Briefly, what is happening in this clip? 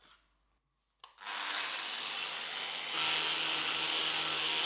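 A few light clicks.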